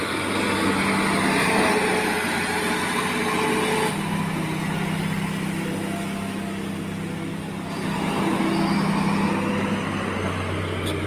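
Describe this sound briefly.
Hitachi ZX350H-5G excavator's diesel engine running steadily, with its note shifting a couple of times as the boom and bucket are worked.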